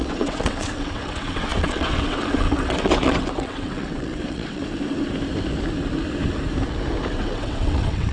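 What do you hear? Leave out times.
Mountain bike rolling along a dirt singletrack: steady tyre noise on packed dirt and pine needles over a low rumble.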